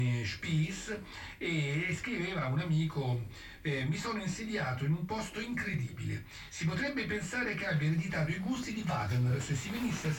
Wednesday March 11 2020. Following yesterday evening recording: walking in the square market at Piazza Madama Cristina, district of San Salvario, Turin the morning after emergency disposition due to the epidemic of COVID19.
Start at 11:50 a.m., end at h. 12:15 p.m. duration of recording 25'1O''
The entire path is associated with a synchronized GPS track recorded in the (kml, gpx, kmz) files downloadable here:
11 March 2020, ~12:00